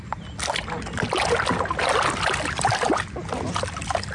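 Soapy water sloshing and splashing in a plastic basin as hands scrub a baby monkey, in irregular small splashes.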